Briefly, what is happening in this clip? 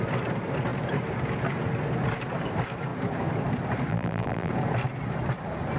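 Miniature ride-on park train running along its narrow track, heard from an open carriage: a steady, loud rumble with scattered light clicks and knocks from the wheels and carriage.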